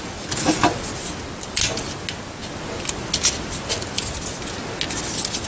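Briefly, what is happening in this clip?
Folded paper triangle units of modular 3D origami rustling and crinkling as they are handled and pushed into the model's rows.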